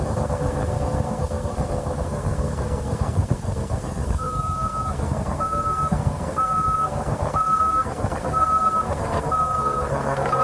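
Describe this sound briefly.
Tracked snowcat engine running steadily.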